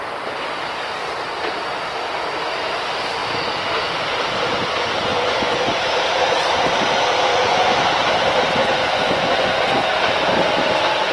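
A Yokosuka Line electric commuter train running along the tracks: a steady rumble with a hum that grows gradually louder as it approaches.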